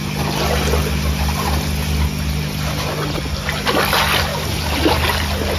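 A hooked bawal fish splashing and thrashing at the pond's surface as it is reeled in and lifted out of the water, with splashes about three and a half seconds in and again about four and a half seconds in. A steady low hum runs underneath.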